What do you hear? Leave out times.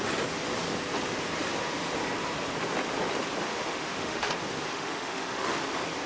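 Daewoo Solar 255LC-V crawler excavator's diesel engine working under load as it digs soil and swings its bucket, with occasional metallic clanks.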